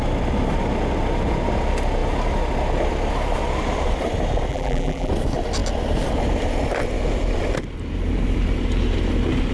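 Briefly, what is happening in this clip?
BMW R1250GS Adventure motorcycle riding along a gravel road: a steady engine and road rumble with tyre noise from the loose stones and wind on the microphone.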